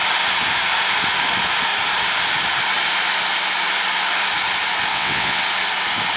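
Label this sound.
steam locomotive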